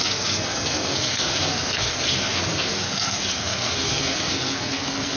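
A shower running: a steady spray of water pattering on a tiled stall. A low steady tone comes in near the end.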